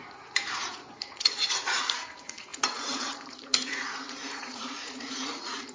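A metal spoon stirring thick spinach gravy in a kadai, with wet swishes and several sharp clinks and scrapes against the pan. A faint low steady hum comes in about halfway through.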